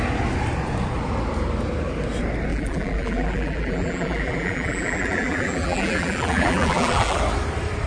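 Road traffic noise: a steady low rumble of vehicles, swelling louder about six and a half seconds in as a vehicle passes.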